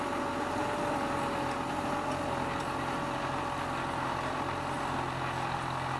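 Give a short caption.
Farm tractor's diesel engine running steadily under load while pulling a disc plough through dry soil.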